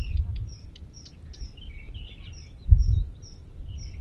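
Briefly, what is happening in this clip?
Small birds chirping: a long run of short, high, repeated notes, and later a rapid trill.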